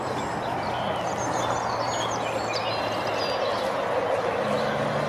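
Steady outdoor background noise with small birds chirping high and faint through the middle, and a faint low hum that comes in near the end.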